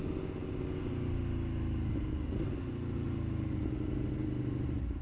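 A 2021 Aprilia Tuono Factory's V4 engine running on the move, its note falling slowly as the revs ease off.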